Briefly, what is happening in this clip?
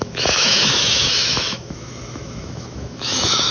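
A person breathing noisily, two long breaths.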